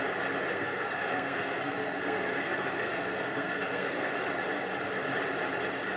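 Small benchtop metal lathe running steadily, its motor and spindle drive giving a continuous hum, as the tool is fed by hand.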